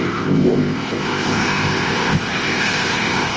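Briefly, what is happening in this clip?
Airbus A320-family jet airliner taking off, its twin jet engines at takeoff thrust: a loud, steady rushing noise with a faint steady hum in it.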